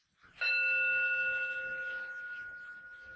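A meditation bell struck once, a little under half a second in, ringing with a clear tone of several pitches that fades slowly.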